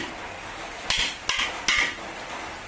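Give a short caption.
A metal spoon clinking and scraping against a can of liver spread and the side of a large metal wok over a steady sizzle of simmering pork stew.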